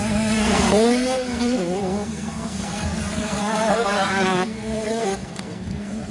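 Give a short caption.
Two-stroke 85cc motocross bikes racing on the track, their engines buzzing and revving up and down in pitch as the riders work the throttle.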